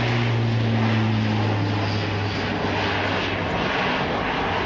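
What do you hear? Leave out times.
Airbus A400M Atlas's four TP400 turboprop engines with eight-bladed propellers running at high power as it climbs and banks away overhead.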